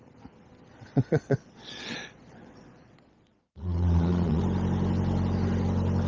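A passing river boat's engine running steadily, a low even drone that comes in abruptly about three and a half seconds in after a moment of silence. Before it, a few faint sharp clicks and a short rustle.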